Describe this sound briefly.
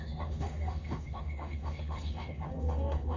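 Chickens clucking, many short clucks overlapping, over a steady low rumble.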